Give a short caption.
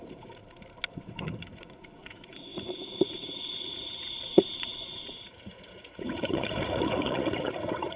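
Scuba diver breathing through a regulator: a hissing inhale through the demand valve with a faint high whistle.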